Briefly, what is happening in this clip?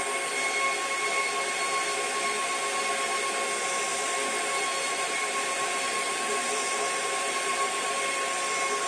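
CNC router spindle running steadily with a high whine as its small bit carves a relief pattern into a wooden panel, over a hiss of cutting.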